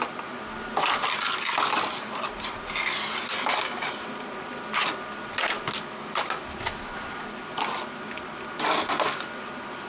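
Cardboard boxes and clear plastic packaging being handled and set down on a tabletop: scattered short clicks, taps and knocks, a few of them sharper.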